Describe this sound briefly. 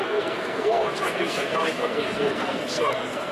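Indistinct chatter of many voices talking over one another at once, steady throughout, with no single clear speaker.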